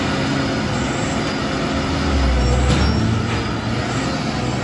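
Loaded Hino coal dump truck's diesel engine working hard as the stuck truck tries to drive out of soft dirt, its wheels churning up dust. The engine note is steady and swells about two seconds in.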